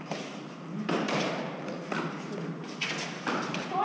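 An Eton Fives rally: several sharp knocks, about six in four seconds, as gloved hands strike the hard ball and it hits the concrete walls of the court, each knock briefly echoing off the walls.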